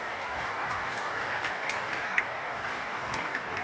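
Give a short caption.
Audience applauding.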